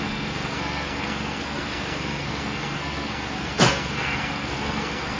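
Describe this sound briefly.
Steady whir of an electric fan running in a small room.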